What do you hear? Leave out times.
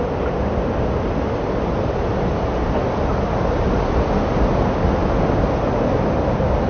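A steady rushing noise with a low hum in it, unchanging throughout.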